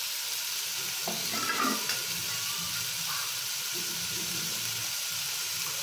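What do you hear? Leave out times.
Boiled chickpeas sizzling in hot oil and onion masala in a steel pot, a steady frying hiss.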